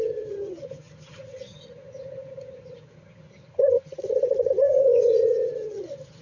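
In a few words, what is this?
dove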